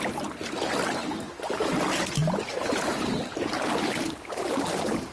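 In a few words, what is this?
wading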